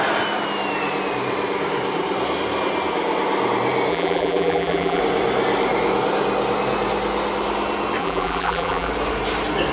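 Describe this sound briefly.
Radio-controlled model trucks and construction machines running: a steady mechanical whine of motors and gears with a low rumble.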